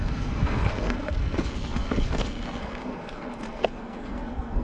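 Wind buffeting the action camera's microphone as a mountain bike rolls over grass and rough gravel, with tyre noise and scattered clicks and rattles from the bike; one sharp click stands out near the four-second mark.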